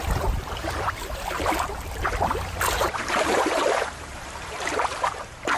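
Water lapping and sloshing in small irregular splashes, with a low rumble under it for the first three seconds.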